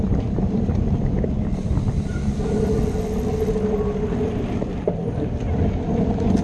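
Steady low rumble of mountain biking at race pace: knobby tyres rolling over grass and gravel, with wind buffeting the microphone.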